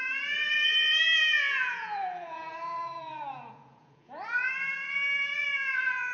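Cats yowling in a face-off, the long drawn-out threat caterwaul of cats about to fight. One long yowl rises and then falls in pitch, dying away about three and a half seconds in, and a second long yowl starts half a second later and slowly falls.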